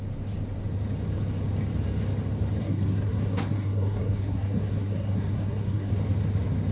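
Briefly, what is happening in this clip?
Steady low electric motor hum of a small shop's fan or appliance.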